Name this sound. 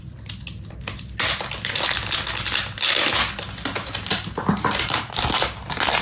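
plastic sleeve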